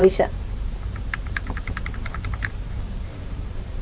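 A quick run of faint, sharp clicks, about eight a second for roughly a second and a half, over a low steady hum.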